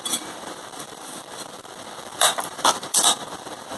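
A few short, sharp ticks and crackles about two and a half to three and a half seconds in, with quiet handling around them. They come from sublimation tape being peeled and pressed down to hold sublimation paper on a metal water bottle.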